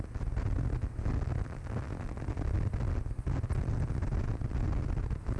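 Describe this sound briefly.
Cessna 152's four-cylinder Lycoming engine and propeller droning steadily, with wind noise on the microphone.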